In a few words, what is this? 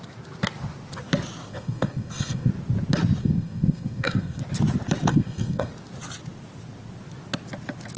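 ball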